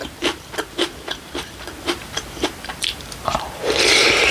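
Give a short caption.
Close-miked eating of acorn jelly rice in icy cold broth: crisp crunching and chewing of kimchi and vegetables, many small crackling bites throughout.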